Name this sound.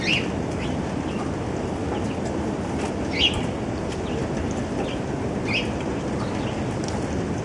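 chickadee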